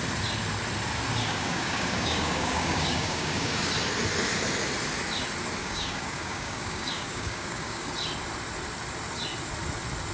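Four freshly spun fidget spinners, two metal and two clear plastic, whirring on their bearings on a hard tabletop, the steady whir slowly fading as they lose speed.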